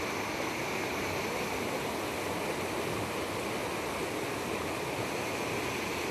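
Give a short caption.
Fast, shallow mountain river rushing and splashing over rocks and boulders: a steady, unbroken rush of white water.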